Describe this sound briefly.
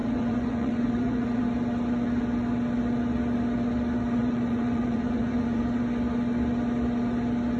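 Potter's wheel motor running at a steady speed while porcelain clay is thrown: an even hum with one strong steady tone.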